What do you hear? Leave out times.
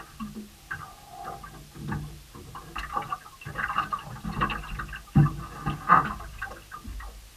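Water slapping and small knocks and clicks against a small boat's hull and deck, over a low steady hum.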